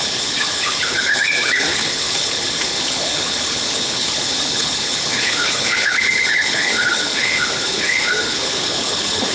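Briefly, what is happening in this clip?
Steady high-pitched insect drone in several even layers.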